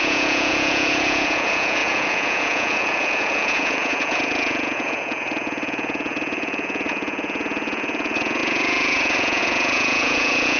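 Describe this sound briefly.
Quad bike engine running under riding load, heard close from the machine carrying the camera, its note stepping up and down as the throttle is opened and eased.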